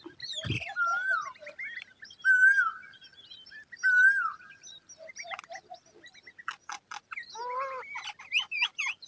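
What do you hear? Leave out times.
Shrike nestlings begging at the nest: a busy run of short, high cheeping chirps.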